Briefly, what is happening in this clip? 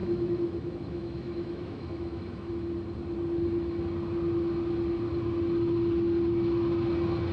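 Airbus A330-202 airliner's jet engines running at low taxi power as it turns onto the runway: a steady droning hum over a broad whoosh.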